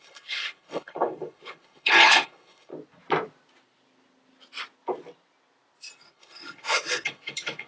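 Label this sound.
metal filing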